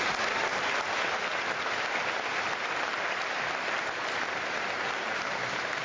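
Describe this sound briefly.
Audience applauding.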